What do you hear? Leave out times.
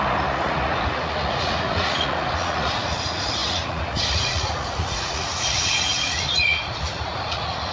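Bulleid Battle of Britain class steam locomotive 92 Squadron's train on the line, a steady rumble with rail and wheel noise.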